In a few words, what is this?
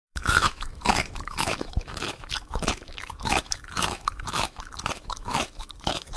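cat chewing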